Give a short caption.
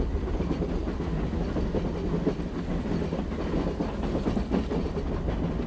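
Narrow-gauge train hauled by the HG 3/4 steam locomotive BFD 9, heard from a carriage window as it climbs the pass: the steady rumble and clatter of the coaches running over the track.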